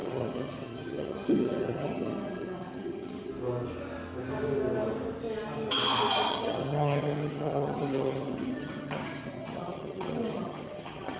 Český Krumlov, Tschechische Republik - Restaurace U Nádraží
Restaurace U Nádraží, Třída Míru 2, 38101 Český Krumlov